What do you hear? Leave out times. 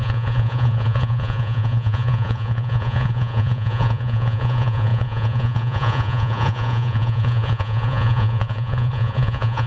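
DN iceboat under sail: its steel runners scraping over the ice, heard through the hull as a steady low rumble with a hiss above it.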